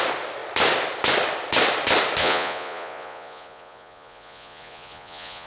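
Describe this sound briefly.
AR-15-style semi-automatic rifle fired outdoors.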